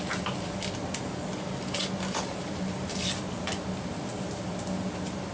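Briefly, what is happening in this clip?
Scattered small clicks and light rustles of hands working a sticker sheet, putting stickers on a plastic Beyblade stadium, over a steady low hum.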